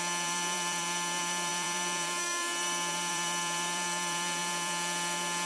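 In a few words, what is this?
hum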